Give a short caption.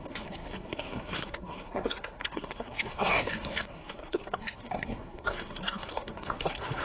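Close-miked chewing and lip-smacking of a mouthful of rice, with many sharp clicks of wooden chopsticks against a glass bowl, over a steady low hum.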